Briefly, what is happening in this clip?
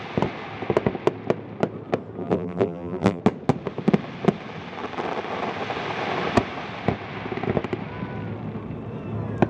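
Fireworks display: aerial shells bursting in a rapid, irregular string of sharp bangs over a steady background rush.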